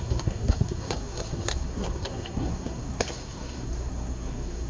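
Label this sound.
fishing reel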